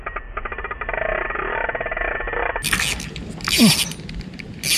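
Ryobi Smurfs 500 spinning reel being cranked, giving a fast run of ticks, as the lure is retrieved after a lost fish. From about three seconds in come rushes of wind noise and one short sound falling in pitch, the loudest moment.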